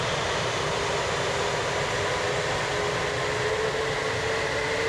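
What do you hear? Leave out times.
Airbus A380's jet engines running at low thrust as the aircraft taxis on a wet runway: a loud, steady roar and hiss.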